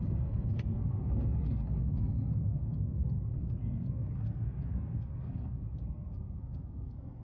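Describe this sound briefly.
Car-cabin driving noise: a low, steady rumble of engine and tyres while the car is under way.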